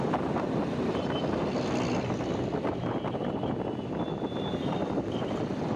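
A TVS motorcycle riding along: its engine running steadily under heavy, fluctuating wind noise on a helmet-mounted phone microphone.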